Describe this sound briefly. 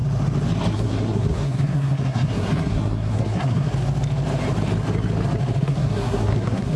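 Motorboat engine running with a steady low drone.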